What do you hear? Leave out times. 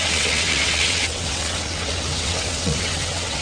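Raw chicken pieces sizzling in hot oil in a pot, with garlic, while being turned with a silicone spatula.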